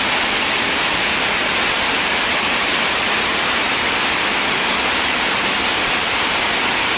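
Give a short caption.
Heavy rain pouring down steadily onto a flooded yard: a dense, even hiss that does not let up.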